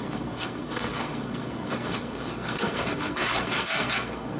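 Kitchen knife sawing through the baked biscuit-dough crust of a dough-wrapped cheeseburger: a few short, quiet rasping scrapes, most of them in the second half.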